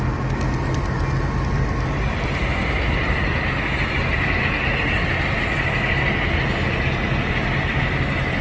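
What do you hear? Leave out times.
HO scale model freight train running on the layout track: a steady low hum and rumble of the train rolling.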